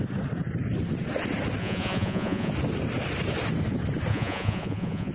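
Wind buffeting the phone's microphone, with small waves breaking on a sandy shore.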